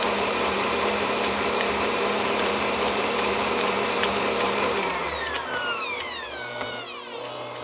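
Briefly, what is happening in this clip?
Bosch Compact Kitchen Machine stand mixer beating melted chocolate into cake batter.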